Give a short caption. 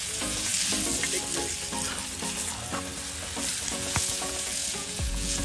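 Minced meat sizzling on a hot sizzling plate over a campfire grill, with a metal spoon scraping and stirring against the plate.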